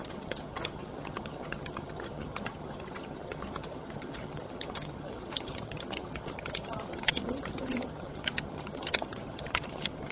Lithuania, Ginuciai, melting snow
snow melts on the roof of old watermill